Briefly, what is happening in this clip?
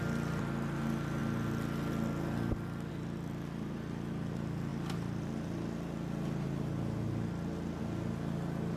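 Gas-powered lawn mower engine running steadily while mowing.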